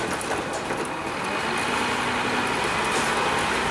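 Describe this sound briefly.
Scania N230UD double-decker bus's diesel engine idling while stopped.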